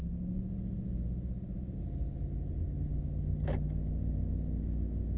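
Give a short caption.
The 5.0 L V8 of a 2014 Ford F-150 with a Flowmaster 50 Series HD muffler, heard inside the cab while driving: a steady, deep exhaust rumble.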